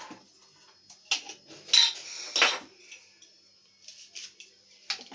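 Glass jars and metal screw-on lids clinking and clattering on a countertop as they are picked up and set down: a few sharp, ringing clinks around one and a half to two and a half seconds in, and another near the end.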